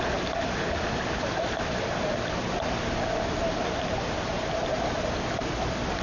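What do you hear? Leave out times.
Muffled underwater ambience picked up by a camera submerged in shallow sea water: a steady hum that swells and fades, with scattered faint clicks.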